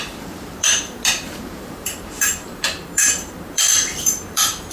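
A utensil clinking and scraping against a glass measuring cup as cooked ground beef is scraped out into a bowl: about a dozen short, uneven strikes.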